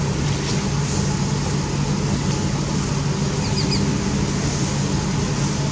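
Steady low mechanical hum over an even background noise, with three quick high chirps about three and a half seconds in.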